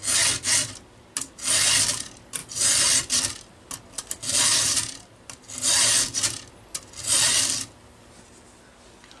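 Round chainsaw file in a file guide rasping across a saw-chain cutter tooth: about seven strokes roughly a second apart, with light clicks as the file comes back between them, stopping about seven and a half seconds in. The tooth is being filed back a long way before the file reaches the gullet.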